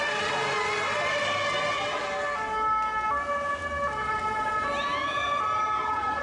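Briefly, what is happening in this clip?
German two-tone sirens (Martinshorn) of fire engines on an emergency run, more than one horn sounding at once so their high-low alternations overlap.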